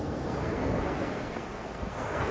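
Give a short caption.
Sea waves breaking and washing up on a beach.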